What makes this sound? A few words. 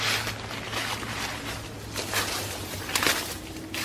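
footsteps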